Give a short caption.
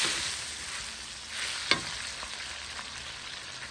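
Chopped tomatoes, onions and chillies sizzling in a hot wok as they are stirred with a spatula.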